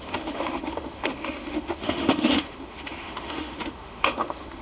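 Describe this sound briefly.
Charcoal briquettes and a chunk of hardwood being shifted and set by hand in a smoker's charcoal bowl.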